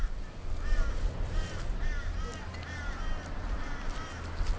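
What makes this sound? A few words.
crow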